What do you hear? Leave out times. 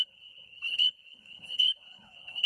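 Male spring peeper calling.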